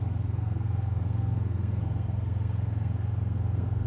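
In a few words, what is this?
snowmobile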